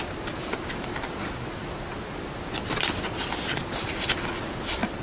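A stack of thick, credit-card-sized photo cards being handled and slid against one another: faint rustling with a few light clicks.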